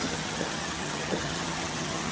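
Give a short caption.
Steady whooshing, machine-like background noise, with a few light knocks scattered through it.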